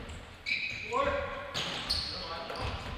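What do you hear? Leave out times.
Basketball game in a gym: the ball bouncing on the court floor, sneakers squeaking and players' indistinct voices.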